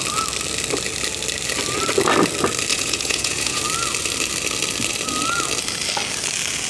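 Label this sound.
bird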